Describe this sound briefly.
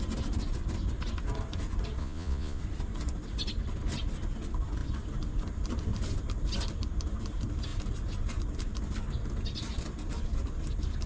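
Newborn puppies squeaking and whimpering in short, scattered high chirps while they nurse, with the mother dog's soft licking, all over a steady low rumble.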